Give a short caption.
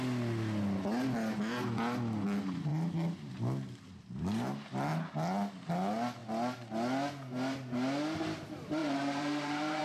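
BMW E30 rally car engine revving hard on a gravel stage, its pitch swinging up and down with throttle and gear changes.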